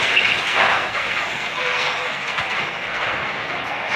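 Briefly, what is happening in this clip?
Container freight train rolling past close by.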